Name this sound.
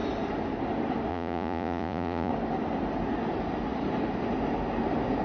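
subway train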